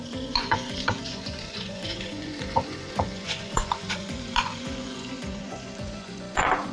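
Chopped onion frying in butter and oil in a pan, sizzling as it is stirred, with a spoon knocking against the pan about once a second. A louder clatter comes near the end.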